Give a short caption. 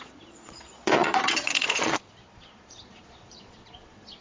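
Clinks and clatter of small scrap parts from dismantled household appliances being handled and dropped, metal and plastic pieces knocking together. The sounds come in irregular bursts separated by quieter pauses.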